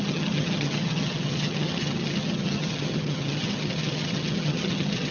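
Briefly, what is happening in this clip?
Rain on a moving car and tyre noise on a wet freeway, heard inside the cabin: a steady wash of rain and spray over a low, even road rumble.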